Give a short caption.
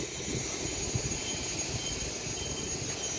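Street ambience: a low, uneven rumble of vehicles and air.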